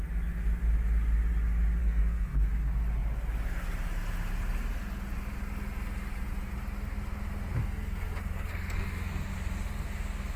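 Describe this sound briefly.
A vehicle's engine and low road rumble heard from inside the cabin while it drives through deep floodwater.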